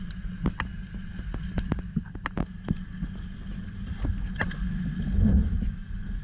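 Underwater ambience picked up by a diving camera: a steady low water rumble with scattered sharp clicks and crackles, and a brief louder swell of water noise near the end.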